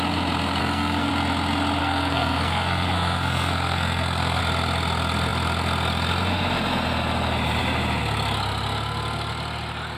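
Indo Farm 3048 tractor's diesel engine running steadily while working a flooded paddy field; its note shifts slightly about seven and a half seconds in, and the sound fades away near the end.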